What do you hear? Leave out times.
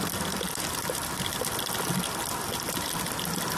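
Underwater sound of water on a shallow coral reef.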